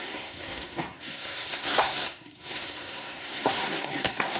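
Packaging rustling and crinkling while new plates are unwrapped and taken out, with a few sharper clicks among the rustle.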